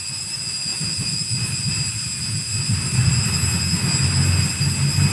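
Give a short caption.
Steady low rumble of background noise.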